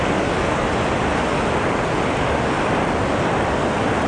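Ocean surf breaking on a sandy beach: a steady, even wash of waves.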